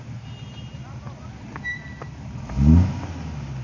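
Shaktimaan army truck's engine running at a low, steady rumble, then revving up briefly about three quarters of the way in with a rising note, the loudest moment.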